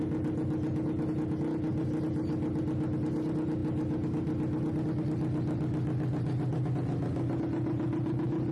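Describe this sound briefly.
Race-tuned four-stroke underbone motorcycle engine with an aftermarket racing exhaust, idling steadily at an even pitch.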